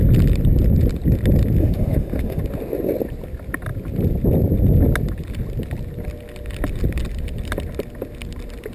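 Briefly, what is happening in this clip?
Gusty wind buffeting the microphone.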